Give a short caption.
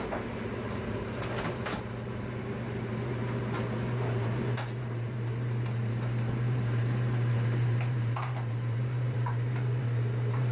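A steady low machine hum fills the kitchen.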